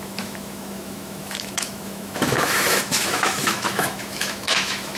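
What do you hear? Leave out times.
Hands rummaging in a cardboard shipping box: irregular crinkling, rustling and tapping of cardboard and paper, over a steady low hum.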